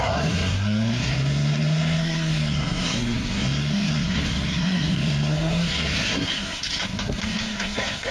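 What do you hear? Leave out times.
Jeep Wrangler Unlimited's engine revving up and down over and over as it crawls over rock ledges.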